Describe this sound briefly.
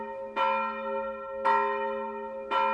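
A single swinging church bell, tuned to A-sharp, ringing alone.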